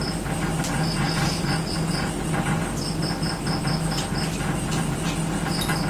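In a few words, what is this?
cricket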